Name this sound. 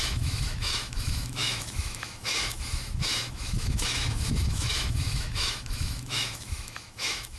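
breathing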